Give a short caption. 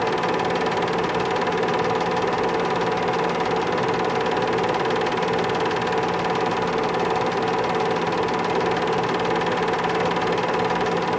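A home-movie film projector running with a steady mechanical whir and hum from its motor and film transport.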